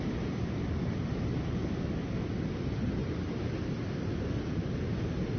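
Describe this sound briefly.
Cheakamus River waterfall: a large volume of water pouring over the falls and churning through the rocky channel below, a loud, steady, deep rush with no let-up.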